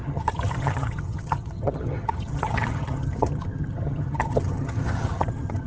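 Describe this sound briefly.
Dry sand-cement mix crumbled by hand into a tub of water: wet sloshing with scattered sharp ticks and small splashes, and soft patches of hiss as the powder soaks in.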